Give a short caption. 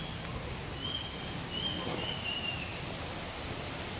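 Steady high-pitched drone of insects.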